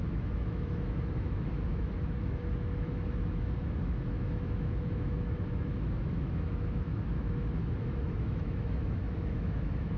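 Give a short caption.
Airbus A320 cabin noise in flight: the steady rush of air and drone of its CFM56 engines heard from a window seat, with a faint steady hum running through it.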